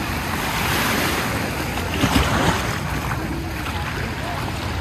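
Small sea waves breaking and washing up the sand, with a louder wash a little over two seconds in, and wind on the microphone.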